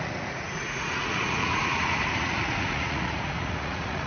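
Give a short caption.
City buses driving past.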